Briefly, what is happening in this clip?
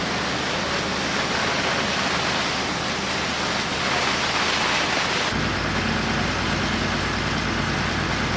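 A fire engine's high-pressure water jet hissing steadily over its pump engine running.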